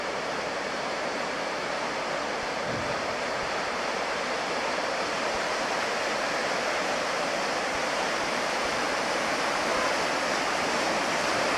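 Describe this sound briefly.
Ocean surf breaking and washing in steadily.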